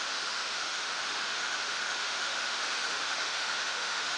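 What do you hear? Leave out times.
Steady wash of airflow and engine noise from a Zenair 701 light aircraft in cruise flight, with a constant high tone running through it.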